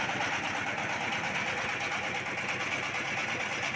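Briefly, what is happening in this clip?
Single-cylinder S1115 diesel engine running steadily under load, belt-driving a grain mill. The mill's fast mechanical rattle blends with the engine's running.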